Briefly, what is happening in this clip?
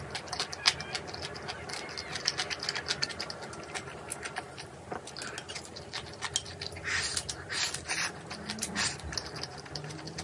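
A person eating close to the microphone: chewing and mouth sounds with scattered clicks and taps, over a faint steady hum.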